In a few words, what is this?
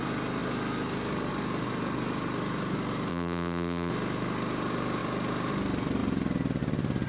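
generator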